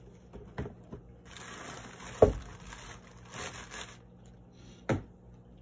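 Cardboard packaging handled: a boxed light fixture slid out of a cardboard shipping carton, with rustling and scraping of cardboard and a few knocks, the loudest a little over two seconds in.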